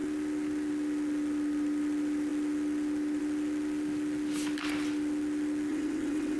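A steady low electrical hum with a single pitched tone and a few fainter overtones, and one short click about four and a half seconds in.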